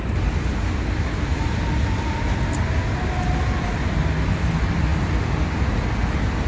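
Steady city traffic rumble, a low even noise with no distinct events.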